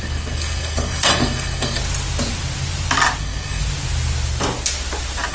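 3/8-inch socket ratchet clicking in short runs as it loosens the gas tank's mounting bolts, with a few sharper clicks, the loudest about a second in and about three seconds in. A steady low hum runs underneath.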